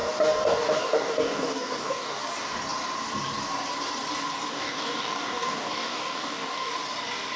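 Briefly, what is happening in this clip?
Wall-mounted Armitage Shanks Melrose toilet flushing.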